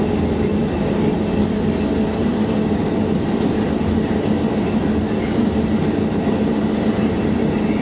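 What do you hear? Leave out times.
Volvo city bus under way, heard from inside the passenger cabin: a steady engine drone with road and body rumble as the bus cruises.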